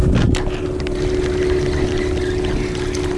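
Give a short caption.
Steady drone of a motorboat engine running at an even speed across the water, heard as a constant low hum.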